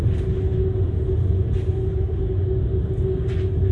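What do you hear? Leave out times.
Steady low rumble with a constant mid-pitched hum, heard on board a ferry in storm-force wind, with a few faint ticks and clicks over it.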